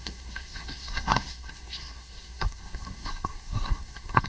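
A string of small, irregular clicks and ticks close to the microphone, with a few faint soft noises between them.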